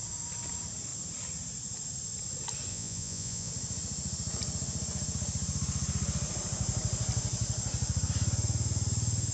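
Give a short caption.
Outdoor ambience.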